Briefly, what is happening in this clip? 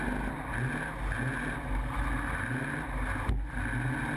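Demolition derby car's engine running loud through open exhaust stacks that stick up through the hood, its revs rising and falling over and over.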